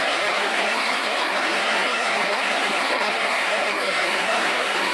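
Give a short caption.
Steady, loud hiss and whir of a continuous potato-chip frying line running, unchanging throughout.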